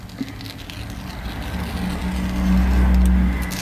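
Low rumble of a road vehicle passing outside the room. It builds from about a second in to a peak around three seconds and then fades.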